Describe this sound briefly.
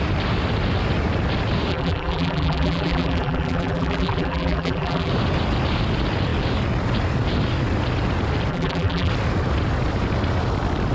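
Wind buffeting the microphone of a camera on a motorcycle riding at road speed: a loud, steady rush with a deep rumble underneath.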